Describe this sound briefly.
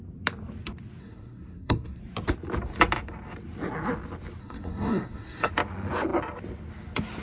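Handling and packing belongings at a wooden desk: sharp clicks and knocks of small objects being picked up and set down, with rustling and scraping of a laptop sleeve and a canvas tote bag.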